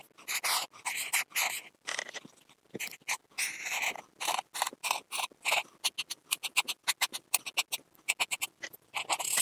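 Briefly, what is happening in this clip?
Marker pen scratching on paper in many short, quick strokes.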